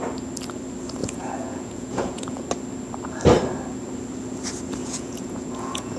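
A steady low hum and a faint high whine with scattered small clicks and taps, and one louder knock about three and a half seconds in.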